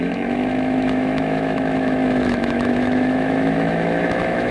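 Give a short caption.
Small motorcycle engine heard from the moving bike, with road and wind noise.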